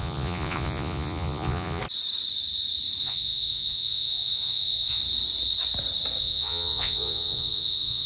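Steady high-pitched insect drone, a chorus of cicadas or crickets, taking over after a cut about one and a half seconds in. Before the cut there is broad background noise with a low hum.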